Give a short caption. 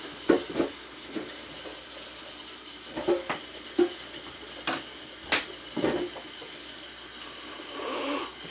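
A spoon clicking and scraping in a plastic funnel, poking filling down into a balloon.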